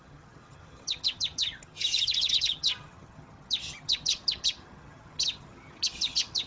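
Bar-winged prinia (ciblek) calling: rapid runs of sharp, high chips, each sweeping downward, in bursts with short pauses between, densest about one and a half seconds in and near the end.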